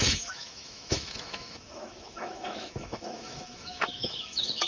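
Outdoor ambience of birds chirping over a faint steady insect trill, broken by four sharp clicks or taps, the loudest near the end.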